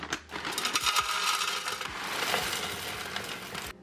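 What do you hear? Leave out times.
Dry granules poured into a clear plastic canister: scattered clicks of pieces dropping in.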